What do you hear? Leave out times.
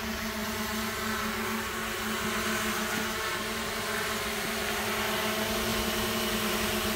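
Small DJI Mini-series quadcopter drones hovering, their propellers giving a steady buzzing whine made of several held tones.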